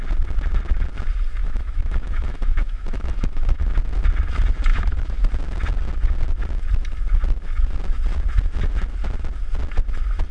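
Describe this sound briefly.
Mountain bike ridden fast down a rough trail, heard through a GoPro's microphone: a heavy, steady wind rumble on the mic with constant irregular rattling and clatter from the bike over rough ground.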